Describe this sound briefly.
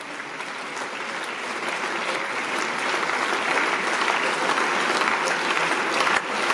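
Large theatre audience applauding steadily for curtain calls.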